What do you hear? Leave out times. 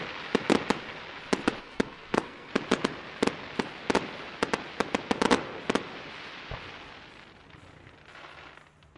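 Aerial fireworks display: rapid, dense bangs and crackles of shells bursting.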